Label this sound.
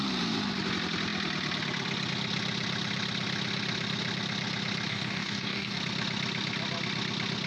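diesel engine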